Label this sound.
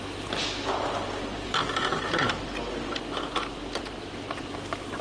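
tableware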